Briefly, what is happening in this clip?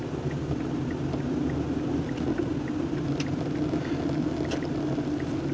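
Car cabin noise from an engine and tyres on the road, growing steadily louder as the car gathers speed.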